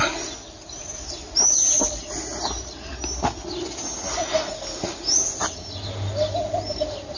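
Small birds chirping outdoors: scattered short, high notes throughout, the loudest chirp about one and a half seconds in.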